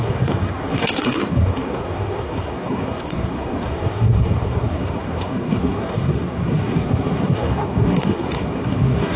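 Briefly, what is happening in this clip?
Wood fire in a steel-drum burn barrel crackling quietly.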